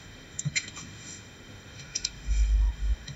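A few faint computer-mouse clicks while choosing a tool and starting to draw in Paint, with a short low rumble about two and a half seconds in.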